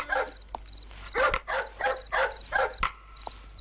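A dog barking repeatedly in short bursts, over a faint, even, high-pitched chirping of insects. A few sharp taps sound about a second apart.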